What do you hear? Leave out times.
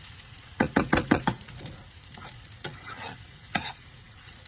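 Fried rice sizzling in a frying pan while a slotted spatula stirs and turns it, with irregular clicks and scrapes of the spatula against the pan.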